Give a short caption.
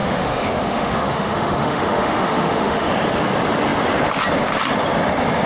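Sea surf breaking and washing on a sandy beach, a steady rushing hiss.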